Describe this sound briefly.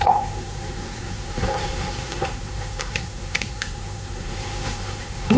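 Small scattered clicks and taps of a pipette being handled against the deck of a rebuildable dripping tank atomizer while it is filled with e-liquid.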